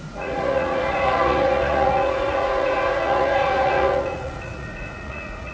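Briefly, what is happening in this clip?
Union Pacific diesel locomotive's multi-chime air horn sounding a series of long blasts with one short blast, over the low rumble of the approaching locomotives, which grows louder.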